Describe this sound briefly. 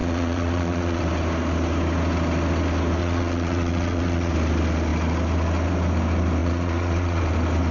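Caterpillar E motor grader's diesel engine running steadily.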